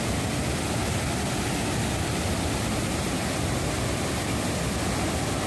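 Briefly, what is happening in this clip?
Waterfall plunging into a rocky pool and rushing white water below it: a loud, steady, even roar of falling water.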